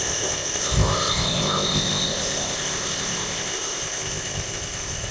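2016 Audi S4's supercharged 3.0-litre V6, with a stage 1 tune and an aftermarket intake, running steadily with a low hum and a constant high whine above it. The low hum shifts briefly about half a second in.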